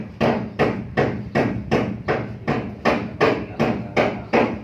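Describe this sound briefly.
Steady hammering in a workshop.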